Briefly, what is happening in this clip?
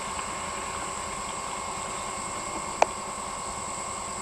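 Steam locomotive hauling its train in the distance: faint, irregular chuffing and clanks over a steady hum and hiss, with a few sharp clicks.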